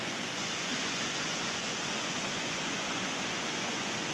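Muddy runoff from heavy rain pouring down a steep earth-and-rock bank into a drain in spate, a steady rush of water.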